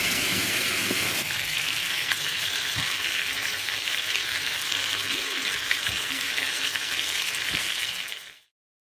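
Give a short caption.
Salmon fillets sizzling on a hot cast-iron sizzling plate, a loud steady hiss and crackle of spitting fat.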